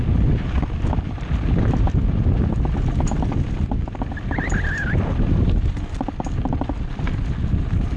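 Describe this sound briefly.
Wind buffeting a GoPro's microphone on a moving mountain bike, with the bike rattling and knocking over rough ground.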